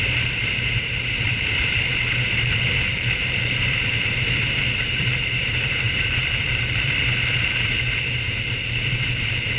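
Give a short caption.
BMW R1200GS boxer-twin engine running at a steady road speed, mixed with wind and road noise, heard from on the moving motorcycle.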